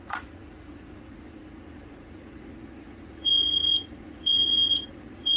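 Kidde talking combination smoke and carbon monoxide alarm under test: a short chirp as its test button is pressed, then after a pause of about three seconds its horn gives three loud, high-pitched beeps about a second apart, the temporal-three pattern of a smoke alarm.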